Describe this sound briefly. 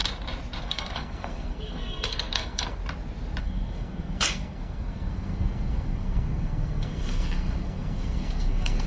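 Drill chuck key turning in a keyed drill chuck to loosen it, seat a drill bit and tighten it: scattered metallic clicks and clinks in several short bunches.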